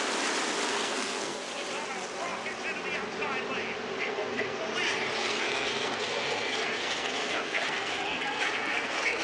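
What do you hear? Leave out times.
A field of NASCAR stock cars' V8 engines running at racing speed on the track, a loud, steady mass of engine noise.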